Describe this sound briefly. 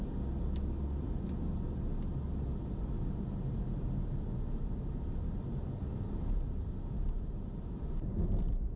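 Steady road and engine noise of a car cruising at highway speed, heard from inside the car: an even low rumble with tyre hiss.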